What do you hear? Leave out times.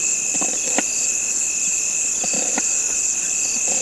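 Crickets chirring steadily in two continuous high tones. Scattered light knocks and clicks sound over it at irregular intervals.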